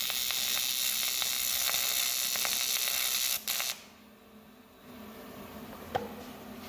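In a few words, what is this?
TIG welder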